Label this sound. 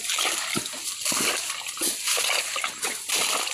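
footsteps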